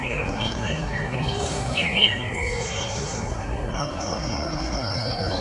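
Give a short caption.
Small birds chirping and twittering on and off over a steady low background hum of outdoor noise.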